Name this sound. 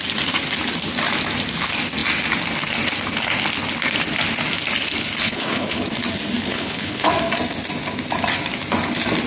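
frying fish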